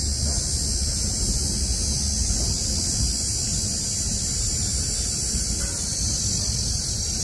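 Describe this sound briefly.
A steady high-pitched chorus of insects buzzing over the low rumble of an oak wood fire burning in a smoker's firebox.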